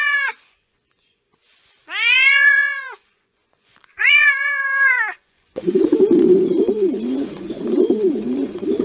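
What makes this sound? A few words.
farm animals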